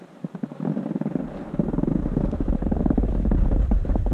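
Wind buffeting the microphone while moving downhill on snow, with rough scraping over the snow; it starts about a second in and grows louder.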